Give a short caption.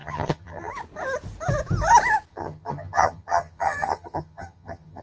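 A litter of three-week-old puppies whimpering and yipping.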